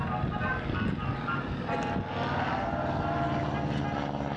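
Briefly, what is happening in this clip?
Boeing Stearman biplane's radial engine and propeller running steadily in flight.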